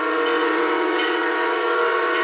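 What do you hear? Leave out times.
Steam locomotive whistle blowing a chord of several notes at once.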